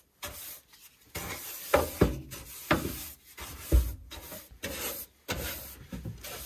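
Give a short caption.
Hand brush sweeping road dust off a countertop in short, separate scratchy strokes, with a few knocks among them.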